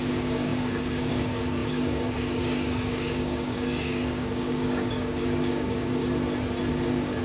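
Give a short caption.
Small drum coffee roaster running with a steady mechanical hum from its drum motor and fan, the charge of Vietnamese peaberry beans churning in the drum early in the roast, before drying ends.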